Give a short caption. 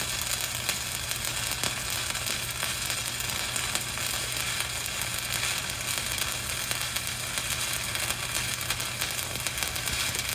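Stick (shielded metal arc) welding.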